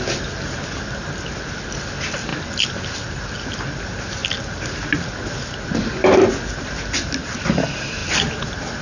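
Close-up eating sounds: fingers squishing and mixing chira pulao (flattened-rice pulao) and boal fish against a clay plate, with chewing and scattered small clicks. One louder, longer noise comes about five and a half seconds in.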